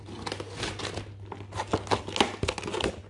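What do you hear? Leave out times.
Thin clear plastic food container crinkling and crackling as it is handled.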